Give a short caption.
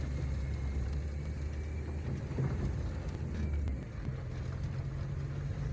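A car driving over a rough dirt track, heard from inside the cabin: a steady low rumble of engine and road noise.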